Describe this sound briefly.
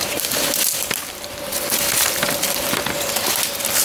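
Footsteps through dry leaf litter and brush on a forest path, with irregular crackling and snapping of twigs and leaves.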